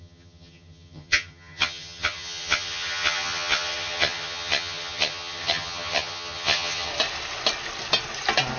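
Hot jaggery syrup sizzling as it is poured into a hot pan of roasted grated coconut, starting about a second in. A spatula clicks and scrapes against the metal pan about twice a second.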